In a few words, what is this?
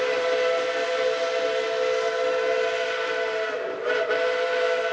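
steam locomotive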